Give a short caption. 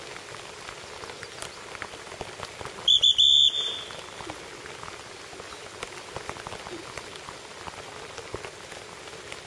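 Steady rain falling on the surface of a creek.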